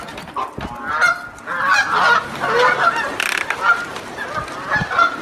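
A flock of geese honking, many short calls overlapping and repeating.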